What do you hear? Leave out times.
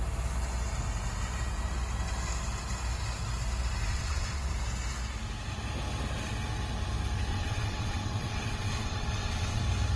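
Steady low engine rumble heard from inside a pickup truck cab, with a combine harvester cutting soybeans nearby.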